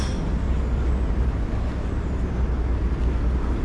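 A steady low rumble with a faint hiss above it, unbroken and without distinct events.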